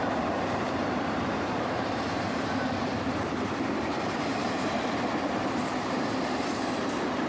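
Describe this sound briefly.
Double-stack intermodal freight cars rolling past close by.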